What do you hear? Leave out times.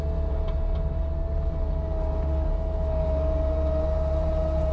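Caterpillar 299D2 compact track loader's diesel engine running steadily at working speed with a steady whine over it, heard from inside the cab as the machine pushes into brush. A few sharp clicks stand out over the engine.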